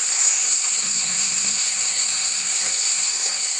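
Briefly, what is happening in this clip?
Handheld electric blender running steadily in a bowl of chocolate cake batter, a continuous high whine.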